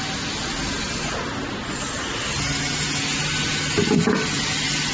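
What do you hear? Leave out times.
Steady hiss and hum of woodworking factory machinery running.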